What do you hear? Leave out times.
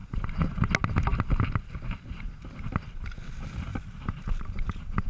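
Mountain bike riding fast over a dirt singletrack: knobby tyres rolling over the trail and the bike rattling over bumps, over a steady low wind rumble.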